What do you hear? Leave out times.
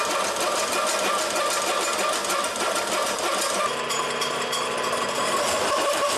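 Milling machine spinning a hole saw down through a steel plate.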